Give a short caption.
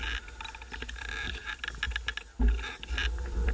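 Mountain bike rolling over paved town streets, heard from a camera mounted on the bike or rider.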